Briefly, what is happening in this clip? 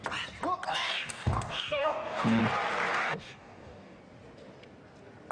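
Table tennis ball struck back and forth in fast rallies: crisp ticks of the ball off the rackets and the table, in three bursts of play separated by short quiet pauses.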